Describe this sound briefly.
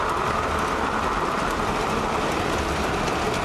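Model subway train running along layout track, heard from a camera riding on the train: a steady rolling and motor whir with faint clicks from the wheels on the rails.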